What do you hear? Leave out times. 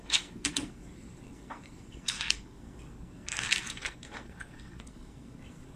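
Small plastic building bricks handled and pressed together by hand, with pieces picked from a loose pile.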